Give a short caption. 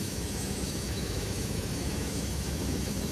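A CSX freight train of loaded hopper cars rolling past: a steady rumble and clatter of wheels on rail.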